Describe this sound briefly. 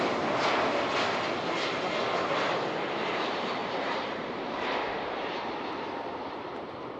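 Boeing 767-300ER freighter's twin jet engines on final approach: a rushing jet noise with a high whine that slowly falls in pitch.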